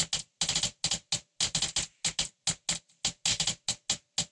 Clicks (Technology)
The clicks originated from a machine at a local grocery store where a device checks the temperature and humidity of fruits and vegetables, thought it was a unique sound that can depict computers crunching numbers.
Recorded with Samsung Galaxy Edge 7 and edited with Cakewalk by Bandlab